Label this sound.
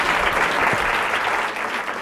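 applause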